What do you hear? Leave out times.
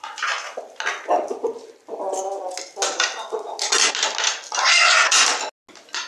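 Chickens pecking grain from shallow plastic feed plates, beaks tapping rapidly and unevenly on the plastic, with a few short clucks.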